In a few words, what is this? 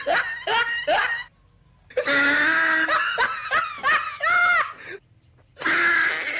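laughter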